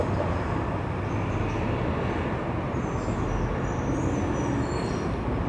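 Garbage truck's diesel engine running, a steady low rumble.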